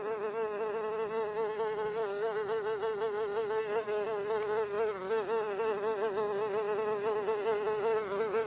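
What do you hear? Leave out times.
Housefly buzzing in flight: a continuous buzz that wavers slightly in pitch.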